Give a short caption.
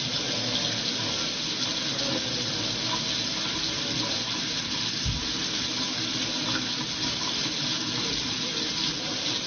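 Steady rushing hiss of running water at an even level, with a few faint low thumps.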